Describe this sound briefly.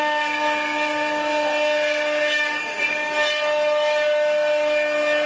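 Spindles of a multi-head CNC wood router with rotary axes running together with a steady high whine, their bits carving wooden turnings with an uneven scraping cutting noise underneath.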